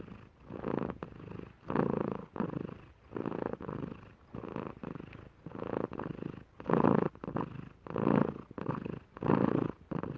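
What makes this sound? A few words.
cat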